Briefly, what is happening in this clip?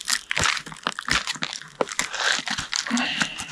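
Plastic instant-noodle packaging being crinkled and torn open by hand: irregular rustling and crackling with sharp snaps.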